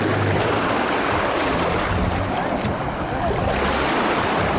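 Small sea waves washing onto a sandy beach: a steady rush of surf that swells twice, with wind rumbling on the microphone.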